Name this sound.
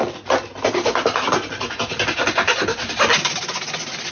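knife cutting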